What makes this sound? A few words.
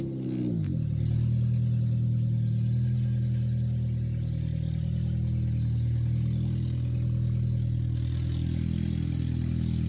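car engine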